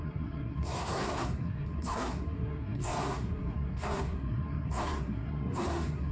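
Udon noodles being slurped in six short slurps, about one a second. A steady low hum from a kitchen ventilation fan runs underneath.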